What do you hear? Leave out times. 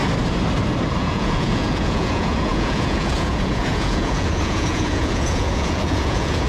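Freight train cars rolling past close by, a steady loud rumble with the clatter of wheels over the rails.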